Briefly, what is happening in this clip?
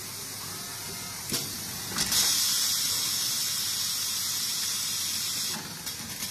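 Robotic TIG welding arc hissing steadily.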